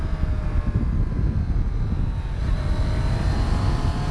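Triumph Street Triple S 660 cc three-cylinder engine running under way, heard through heavy wind rumble on the rider's microphone. Its note falls slowly for the first couple of seconds, then about three seconds in the engine picks up again and its note climbs gently.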